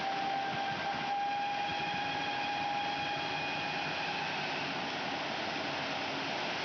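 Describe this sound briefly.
Sugar mill cane carrier and cane-crushing machinery running steadily, a loud continuous mechanical din with faint whining tones that drift slowly in pitch.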